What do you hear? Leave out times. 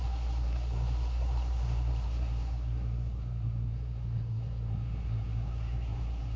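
GM LS3 6.2-litre V8 idling steadily on a cold start, with the cold-start noise that the owner cannot place between lifter tick and piston slap.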